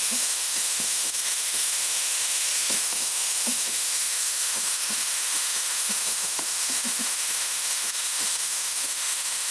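Sliced beef and onions sizzling steadily in a hot frying pan, with the short scrapes and knocks of a wooden spatula stirring them.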